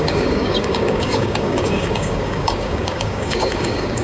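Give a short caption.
Spoon-feeding a parrot chick at a stainless steel bowl.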